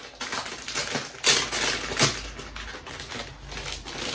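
Clear plastic packaging crinkling and rustling as it is pulled off a pair of oven gloves by hand, an irregular run of crackles with two louder ones near the middle.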